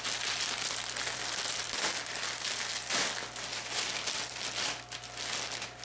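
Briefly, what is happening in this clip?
Clear plastic packaging around a towel set crinkling and crackling as hands grip and pull it open.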